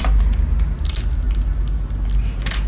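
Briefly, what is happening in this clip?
Honeycomb beeswax sheets being rolled by hand around a cotton wick: scattered soft crackles and ticks as fingers press and slide along the wax, over a low steady hum.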